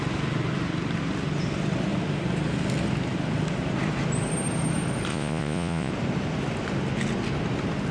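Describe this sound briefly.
Steady low rumble of road traffic.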